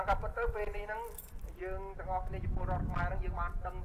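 Speech only: a man speaking in short phrases into a microphone, over a constant low rumble.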